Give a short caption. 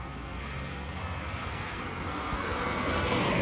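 Cars passing on a suburban road.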